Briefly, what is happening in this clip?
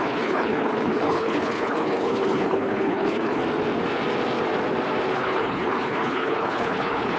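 A pack of late model stock car V8 engines running at racing speed on an oval, a continuous drone of several overlapping engine notes that waver in pitch.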